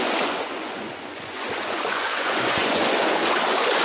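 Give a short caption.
Small Baltic Sea waves washing up on a sandy shore.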